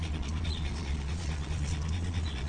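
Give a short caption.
Puppies panting steadily while playing.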